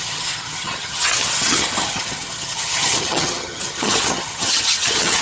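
Rustling and soft bumps of a jacket being handled and spread out on a bed: a handful of brief, irregular noises over a steady low hum.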